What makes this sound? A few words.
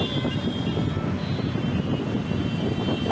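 road traffic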